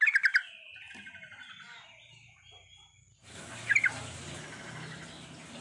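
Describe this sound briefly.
Yellow-vented bulbul (trucukan) giving loud, short call notes, eight in all, each trailing into a brief chatter; the uploader presents them as a female calling to males.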